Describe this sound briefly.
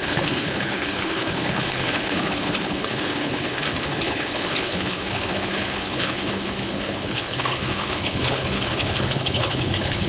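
Beef slices sizzling steadily in a cast iron skillet over a single-burner gas stove, with a continuous hiss and frequent small crackles and pops of spitting fat.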